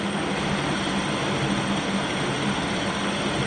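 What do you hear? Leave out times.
Kearney & Trecker K 2HL horizontal milling machine taking a heavy cut, its arbor-mounted cutter milling steadily through the workpiece under power table feed, at a 0.200-inch depth of cut and 3.5 inches per minute. The spindle drive makes a steady low drone, and the cutter's chip noise runs over it.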